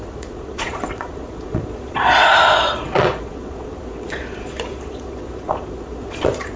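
Drinking from a plastic water bottle: small swallowing clicks, a breathy exhale about two seconds in, then a sharp knock as the bottle is set down on the table. Drinking resumes near the end with another small click.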